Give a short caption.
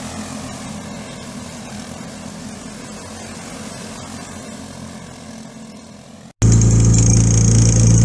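Briggs & Stratton LO206 single-cylinder four-stroke kart engines racing. They are first heard faintly from trackside as the pack passes.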